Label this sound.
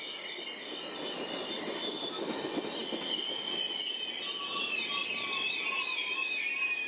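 train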